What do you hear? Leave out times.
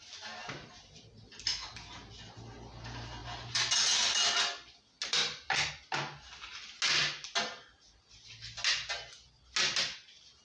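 Clicking and clattering of a lawnmower's plastic recoil-starter pulley and small metal tools and parts handled on a workbench, a string of irregular knocks with a few louder clanks.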